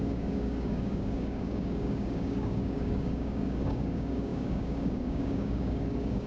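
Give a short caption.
Large engine running at a steady, unchanging drone with a constant low hum.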